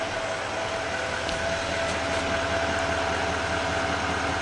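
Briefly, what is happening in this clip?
Heavy-duty pickup truck engine idling steadily.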